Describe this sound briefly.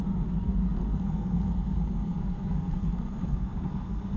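Steady low wind rumble buffeting a bike-mounted camera's microphone while cycling along a paved lane, with a few faint clicks.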